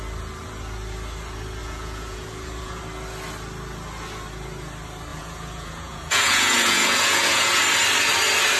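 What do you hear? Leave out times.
Cordless drill boring hinge-cup holes into a laminated wardrobe door panel, running steadily and loud.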